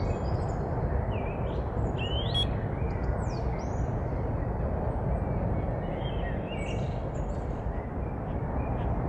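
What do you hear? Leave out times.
Birds calling in short scattered chirps and calls over a steady low rush of outdoor background noise.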